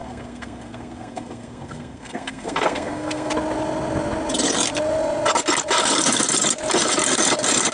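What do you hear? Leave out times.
Nova wood lathe motor spinning up a rough black walnut bowl blank, with a steady hum.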